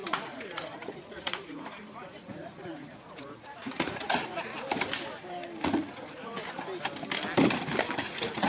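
Rattan weapons knocking on shields and armour in SCA armoured combat: scattered sharp knocks, then a quick flurry of strikes in the last two seconds as the fighters close. Voices murmur faintly in the background.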